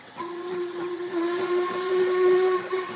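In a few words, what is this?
steam locomotive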